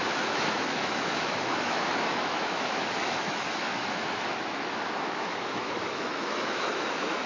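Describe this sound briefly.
Sea surf breaking and washing over rocks on the shore.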